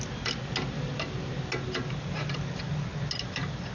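Wrench turning a brake-hose banjo bolt into a new brake caliper a little at a time: sharp metallic clicks at irregular intervals, with a quick cluster of three near the end.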